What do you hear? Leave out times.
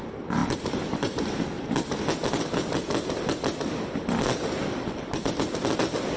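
Aerial fireworks bursting overhead in a dense, loud barrage of rapid bangs and crackling, almost without pause.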